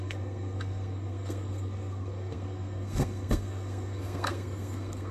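Steady low hum, with two dull knocks in quick succession about three seconds in and a lighter click about a second later.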